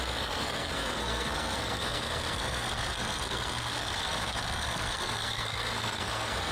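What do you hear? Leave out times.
BMW N63B44A 4.4-litre twin-turbo V8 running steadily at idle, heard close up in the open engine bay. It runs evenly, which the seller rates as excellent.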